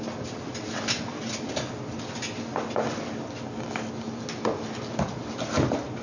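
Doberman puppy digging at and biting a fabric dog bed: scattered scratches, knocks and thumps about a second apart, coming more often near the end.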